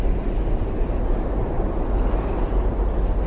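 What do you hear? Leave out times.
Steady, loud, low rumble of outdoor ambience with no clear pitch.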